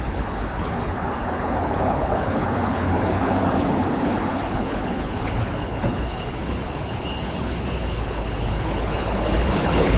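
Steady urban background noise with a low rumble, and a faint steady high whine that comes in about halfway through.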